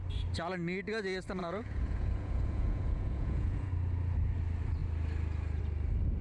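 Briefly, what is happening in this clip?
A motorbike riding along a road, a loud, steady low rumble of engine and wind on the microphone.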